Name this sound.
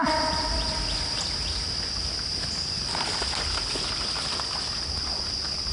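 cow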